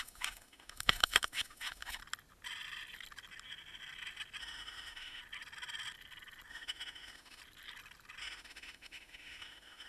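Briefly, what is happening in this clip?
Water rush and scraping picked up inside a Water Wolf underwater line camera towed behind a lure.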